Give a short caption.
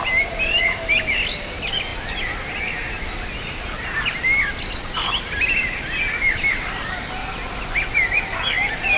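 Dawn chorus of many small birds chirping and whistling in a dense, overlapping mix of short calls.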